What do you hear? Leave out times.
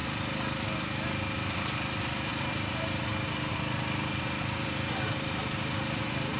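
A small motor running with a steady, even drone: a low hum that holds its pitch throughout.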